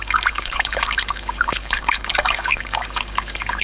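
Water trickling and bubbling, a busy scatter of small, quick blips, over a steady low hum.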